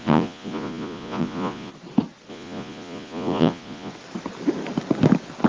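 Scattered clicks and taps of a plastic DVD case being handled close to the microphone, sharpest about two and three and a half seconds in, with a cluster of handling noise around five to six seconds.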